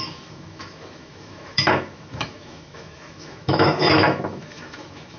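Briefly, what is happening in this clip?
Metal gas-hob burner grates lifted off and set down with a few clanks.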